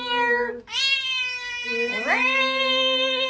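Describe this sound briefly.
A cat yowling in long, drawn-out meows, two of them.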